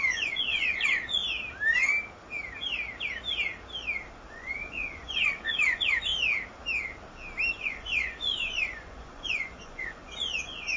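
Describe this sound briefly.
Picharro singing.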